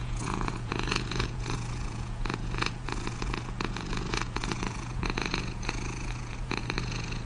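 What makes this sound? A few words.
cat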